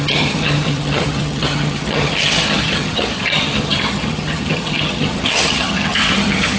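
A person chewing a mouthful of burger: faint wet mouth clicks and smacks, with a few louder ones around two, five and six seconds in.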